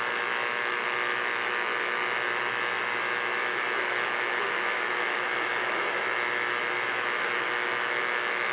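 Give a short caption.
CB radio receiver putting out steady static and hum on a channel with nobody transmitting, with several faint steady tones mixed into the hiss.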